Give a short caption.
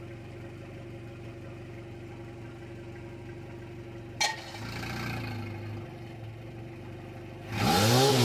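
2007 Mercury 115 hp four-stroke outboard engine idling steadily while it is warmed up for an oil change.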